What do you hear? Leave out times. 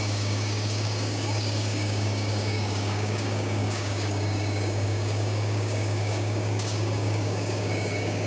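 Rail track-laying machine running with a steady, loud low hum over constant machinery noise.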